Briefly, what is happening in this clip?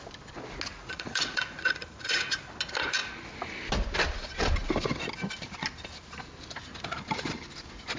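Tools and small metal parts being handled on a workbench.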